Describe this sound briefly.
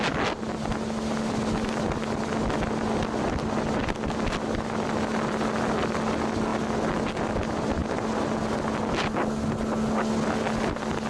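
Outboard motor running at a steady pace, pushing an inflatable boat along, a constant hum under wind buffeting the microphone.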